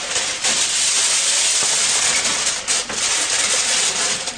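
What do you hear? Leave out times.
Aluminium foil crinkling and rustling as it is unrolled and pressed over a cake tin.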